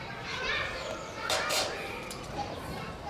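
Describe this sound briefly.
Young children's voices murmuring and chattering in the background.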